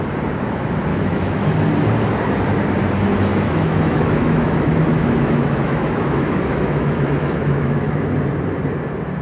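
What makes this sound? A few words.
traffic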